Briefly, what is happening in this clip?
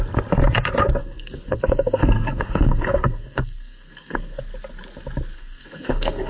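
Underwater sound picked up by a submerged camera.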